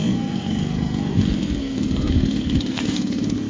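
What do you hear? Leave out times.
CRRC-Pro GF50i 50cc single-cylinder two-stroke petrol engine of a large RC model plane running steadily with the plane on the ground, its pitch wavering slightly.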